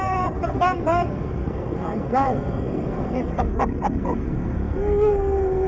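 Yamaha Byson motorcycle being ridden, its single-cylinder engine and the wind rushing past the camera making a steady noise throughout. A voice makes short wavering sounds over it, with one held note about five seconds in.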